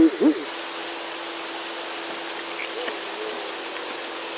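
Rushing creek water, a steady hiss of water pouring over rocks, with a faint steady hum under it. A voice goes "ooh" at the very start.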